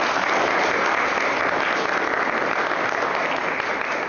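Audience applauding, a steady loud clapping that starts to fade near the end.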